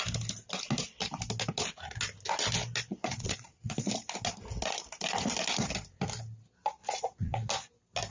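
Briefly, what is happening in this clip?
Metal spoon stirring glue and borax activator in a plastic cup, making quick, irregular clicks and scrapes as the mixture turns into slime.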